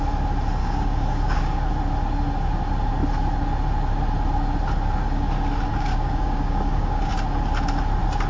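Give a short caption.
Semi truck's engine and road noise droning steadily inside the cab.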